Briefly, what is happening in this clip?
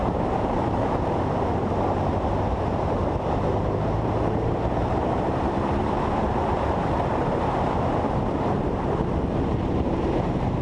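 KTM V-twin motorcycle engine running on the road, its pitch rising and falling with throttle and gear changes, under steady wind rush on the microphone.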